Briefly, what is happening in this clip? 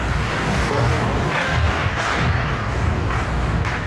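Ice hockey play: skate blades scraping and carving across the ice, with scattered clacks of sticks and puck.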